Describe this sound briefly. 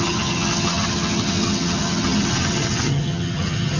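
Pulling vehicle's engine held at high revs under load while dragging the sled, with its pitch holding and creeping up slightly.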